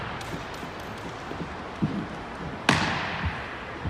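A single sharp stomp of a drill shoe on a hardwood gym floor about three seconds in, echoing through the large hall, with a few softer footfalls around it.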